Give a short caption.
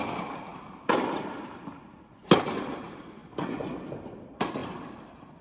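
Tennis ball struck by rackets and bouncing during a rally.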